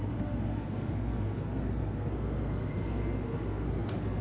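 Monorail train running, a steady low rumble with a constant low hum.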